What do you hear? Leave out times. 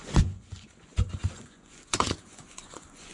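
Split firewood pieces knocked together and set down onto a pile.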